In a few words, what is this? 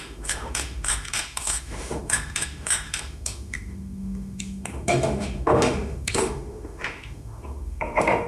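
spoon and bowl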